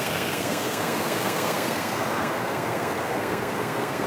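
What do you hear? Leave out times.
Water rushing steadily over the rock lip of a waterfall, heard close up right where it starts to fall.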